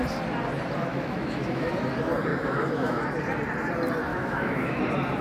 Soundscapes > Urban
Salamanca Plaza Mayor EXT ambience 26 May 2024
Plaza Mayor, Salamanca, Spain. Diners in outdoor cafes talking. Steady din of voices, plates and utensils clinking. Recorded with Samsung Galaxy smartphone.